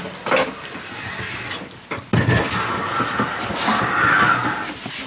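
A few light knocks, then a sharp thump nearly two and a half seconds in, followed by a couple of seconds of rustling and shuffling as camping gear is handled for packing.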